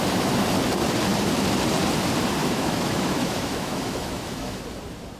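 River water rushing steadily down a wooden chute into a water-powered washing tub, a natural washing machine that cleans without detergent. The rush fades away over the last two seconds.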